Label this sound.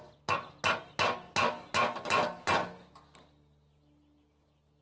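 hatchet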